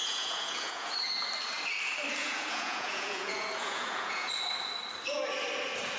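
Table tennis play in a large hall: celluloid balls clicking off bats and tables at several tables, with many short high pings and squeaks scattered through, over a steady murmur of voices.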